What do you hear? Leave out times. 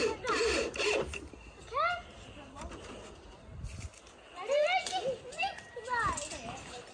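Young children playing and calling out, their high voices coming and going throughout.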